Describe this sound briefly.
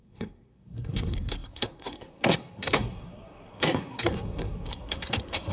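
A metal lever door handle being pushed slowly down, its latch giving a run of sharp clicks and rattles, over low rumbling swells.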